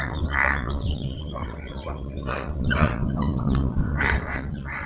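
Crows cawing over and over in short harsh calls, with thin chirps from smaller birds above them, over a low steady rumble.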